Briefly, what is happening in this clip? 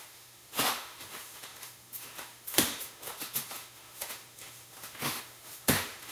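Hands and feet striking folding gym mats during tumbling.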